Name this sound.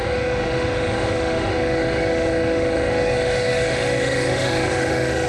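train horn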